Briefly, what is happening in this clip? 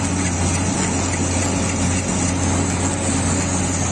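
Mobile flash-butt rail welding plant running with a steady machinery drone.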